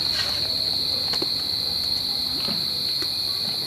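Crickets chirring in one steady, unbroken high-pitched trill, with a few faint clicks and taps.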